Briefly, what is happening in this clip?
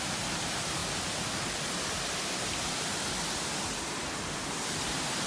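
Waterfall and river rapids: a steady rush of falling and churning water.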